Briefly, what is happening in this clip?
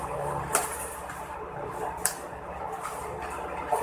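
Small metal doorknob parts clinking and clicking as they are handled.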